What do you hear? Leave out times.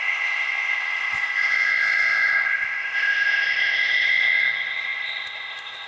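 Sound decoder in an HO-scale Athearn GP35 model locomotive playing its diesel engine sound as the model runs, thin and tinny through the tiny onboard speaker with no bass.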